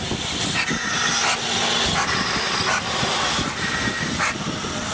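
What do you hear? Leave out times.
Narrow-gauge steam locomotive hissing loudly as it vents steam from its open cylinder drain cocks while moving slowly.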